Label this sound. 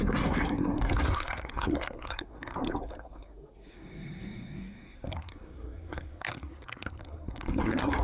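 water splashing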